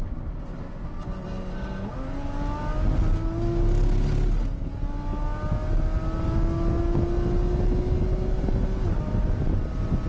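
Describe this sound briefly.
Porsche 981 Cayman's flat-six engine under hard acceleration, heard from inside the cabin.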